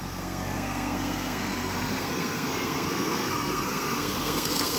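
JCB 4DX backhoe loader's diesel engine running steadily as the machine moves with a loaded front bucket. Near the end comes a rising hiss as gravel starts pouring out of the tipped front bucket.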